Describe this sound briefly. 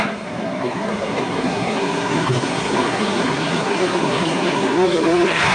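High-powered countertop blender blending a thick avocado and cocoa mousse mixture.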